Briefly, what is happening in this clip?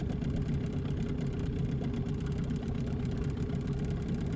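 Boat outboard motor running steadily at an even pitch, holding a constant slow speed as when trolling.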